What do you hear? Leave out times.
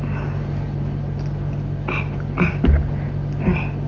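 Small plastic toy being handled and fiddled with.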